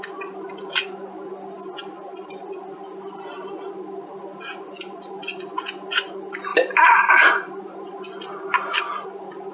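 Small clicks and taps of a thin metal tool and fingers handling a fine wire strand inside an opened radio, over a steady low hum. A louder rustling burst comes about six and a half seconds in.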